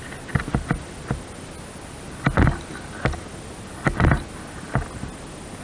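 Irregular knocks and clicks, a dozen or so at uneven spacing, with two louder double knocks in the middle.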